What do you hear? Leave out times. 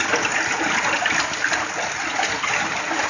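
Heavy rain falling steadily, with rainwater running off the edge of a tin roof in a pouring stream, a dense patter throughout.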